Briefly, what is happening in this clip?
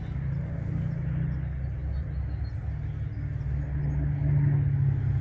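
Twin Wright R-2600 radial engines of a B-25J Mitchell bomber droning on its landing approach, a low steady rumble that grows louder as the plane comes closer.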